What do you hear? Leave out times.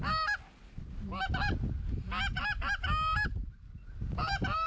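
Snow geese calling.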